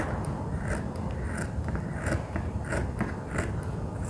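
Large dressmaker's shears cutting through fabric: a steady run of faint snips, about one every two-thirds of a second, as the blades close and reopen along a cutting line.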